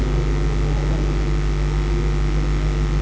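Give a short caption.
Steady electrical mains hum with a hiss over it, from the microphone and recording chain.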